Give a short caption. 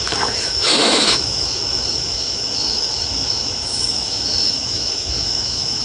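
Crickets chirping steadily in a high, even pulsing drone.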